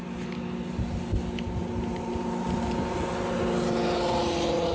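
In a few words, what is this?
car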